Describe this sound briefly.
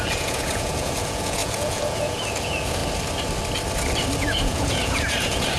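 Wild birds chirping in short scattered notes over a steady low outdoor rumble.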